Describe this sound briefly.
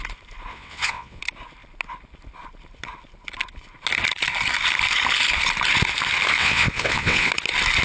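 A dog swimming in a river: water sloshing and gurgling around it.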